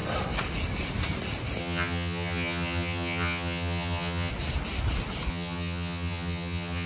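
Insects calling: a steady, high-pitched chirping in a fast, even pulse that goes on without a break.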